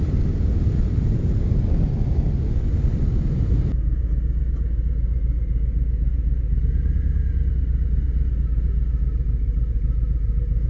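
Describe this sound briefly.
Harley-Davidson Low Rider's Milwaukee-Eight 107 V-twin running while the bike is ridden, with heavy wind rush over the microphone.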